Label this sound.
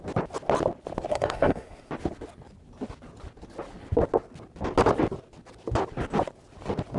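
vinyl plank flooring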